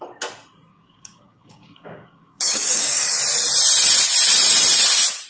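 A few light clatters, then an aluminium pressure cooker letting off steam through its weight valve: a loud, even hiss that starts about two and a half seconds in and lasts about three seconds.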